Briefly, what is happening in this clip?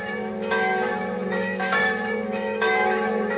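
Church bells pealing, many strokes following one another over a lingering hum, growing louder throughout.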